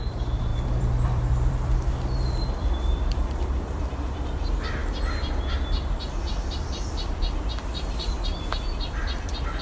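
Outdoor ambience: a steady low rumble, with a low hum for the first few seconds. From about halfway, a rapid, even, high chirping repeats about four times a second, with a few fainter chirps mixed in.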